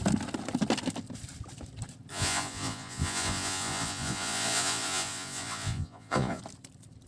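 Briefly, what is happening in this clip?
Handling noise as fish are taken from a plastic bag and put into a plastic cooler box: irregular knocks, clatters and plastic rustling.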